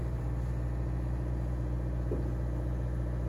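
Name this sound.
skid steer engine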